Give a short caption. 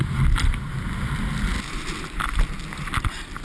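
Deep powder snow rustling, crunching and scraping against a body-mounted GoPro as a snowboarder flounders in it, with a few louder knocks and scrapes scattered through.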